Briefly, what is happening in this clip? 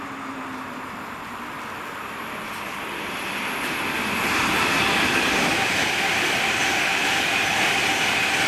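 Passenger train passing through the station at speed.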